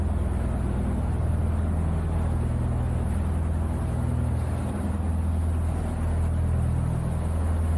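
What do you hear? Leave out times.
Narrowboat's diesel engine running steadily at cruising speed, a constant low drone, heard inside a stone canal tunnel.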